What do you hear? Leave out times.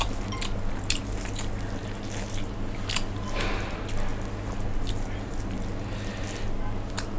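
Close-miked chewing and wet mouth clicks of someone eating rice with dal and soya chunk curry, with squishes of fingers mixing the rice on a steel plate, over a steady low hum.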